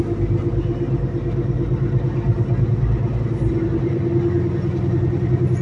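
Semi truck's diesel engine running steadily at low speed during a slow turn, heard from inside the cab as a low, even hum.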